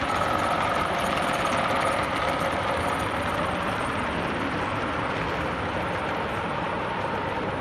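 O gauge model diesel locomotives and their coaches running along the layout: a steady running noise with a faint, even whine.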